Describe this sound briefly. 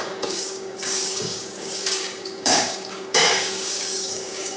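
Kitchenware clinking and clattering as a bowl of chicken wings is mixed with seasoning and baking powder.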